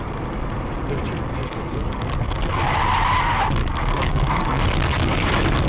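Car tyres skidding under hard emergency braking: a rough squeal about three seconds in lasting about a second, then a shorter one, over steady road and engine rumble heard from inside the car.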